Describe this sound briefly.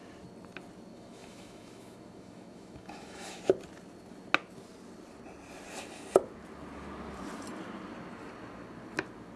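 Japanese kitchen knife slicing carrot pieces on a wooden cutting board: about ten sharp knocks at irregular intervals as the blade meets the board.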